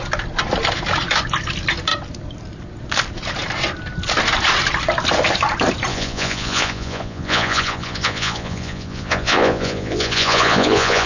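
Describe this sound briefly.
Water dripping and splashing as mantis shrimp are lifted out of a basin of water, in many irregular spells.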